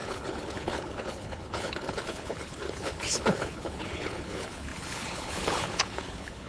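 Goats shuffling and stepping in straw close by: an uneven rustling with scattered knocks and a few sharper clicks.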